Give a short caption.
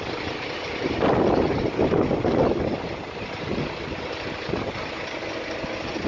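Wind buffeting the microphone in irregular gusts over a steady background of outdoor noise.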